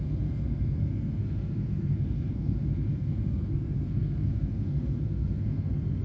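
Airliner cabin noise: the steady low rumble of jet engines and airflow heard from inside the cabin, with a faint steady tone above it.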